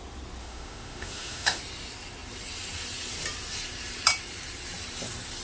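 Slices of pork neck sizzling as they are laid onto a hot ridged grill pan with tongs. The sizzle starts about a second in, with two sharp clicks of the tongs, the second the louder.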